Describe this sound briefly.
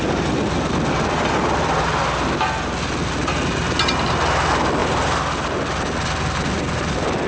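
Ride-on drum roller's engine running steadily as the roller drives back and forth, compacting fresh asphalt.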